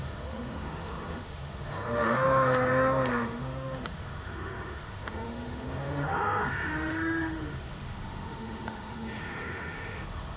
Märkische Schweiz, Dinosaurs roaring
Early that morning a prehistoric atavism woke me up. Dinosaurs, right here, out on the meadows.
Müncheberg, Germany